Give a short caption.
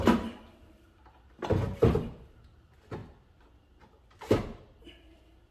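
Irregular metal knocks and clanks as a wrench and cable lugs are worked on the terminals of RV chassis batteries in a slide-out metal tray.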